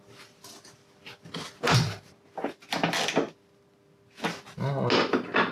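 Parts and tools being handled while a car headlight unit is fitted back into place: several short bursts of clatter and scraping, the loudest about two seconds in and about five seconds in.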